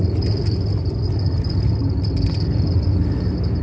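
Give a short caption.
Insects buzzing steadily at a high pitch over a low, steady rumble.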